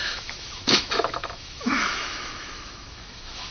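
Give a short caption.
Small handling sounds on a workbench.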